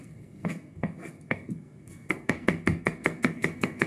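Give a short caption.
Kitchen knife slicing onions on a plastic cutting board.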